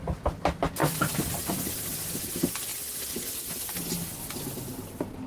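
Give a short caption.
A few light knocks.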